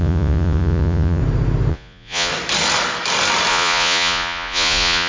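Komatsu D85E's six-cylinder diesel idling steadily with a fast even beat, now firing on all six cylinders. It cuts off abruptly a little over one and a half seconds in, and several bursts of rushing noise follow.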